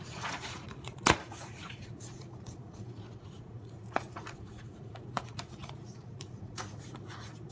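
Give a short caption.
Construction paper and paper cut-outs being handled on a desk: rustling and sliding of sheets, with sharp taps and clicks now and then, over a faint steady low hum.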